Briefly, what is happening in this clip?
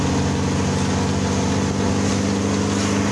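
Dune buggy engine running steadily while driving, its pitch shifting now and then, with wind and road noise.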